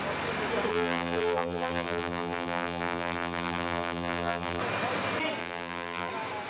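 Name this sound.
tractor engine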